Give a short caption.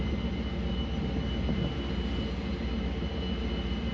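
Steady, loud engine drone of a moving barge.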